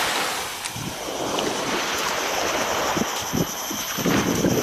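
Wind rumbling on the microphone over a wash of surf, with a few irregular soft low thumps in the second half.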